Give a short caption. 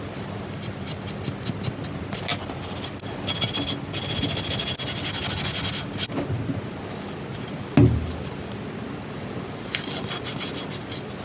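A cloth rubbing along a tennis racket frame, heard as stretches of soft hiss. Scattered clicks and knocks come from the racket being handled.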